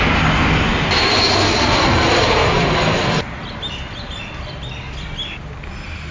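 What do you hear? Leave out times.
Jet airliner flying low overhead.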